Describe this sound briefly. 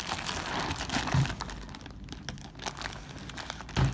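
Clear plastic shrink-wrap crinkling as it is handled and slit open with a knife.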